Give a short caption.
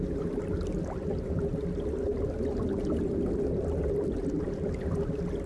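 Steady bubbling and gurgling of water from an aquarium's air-driven sponge filter.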